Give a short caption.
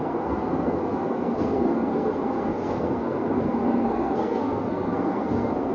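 Running noise of an electric multiple unit train heard from its driver's cab: a steady rumble of wheels on rail, with occasional faint clicks.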